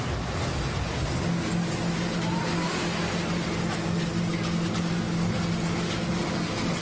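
Small steel roller coaster running, its cars rolling along the track amid steady fairground noise, with a steady low hum setting in about a second in.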